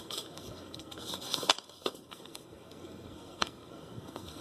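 Scissors cutting craft-foam petals: a few sharp snips, the loudest a little under two seconds in.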